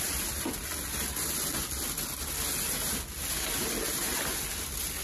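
Thin plastic garbage bag rustling and crinkling as metal wire racks are pushed into it, with a few light clinks of the wire frames.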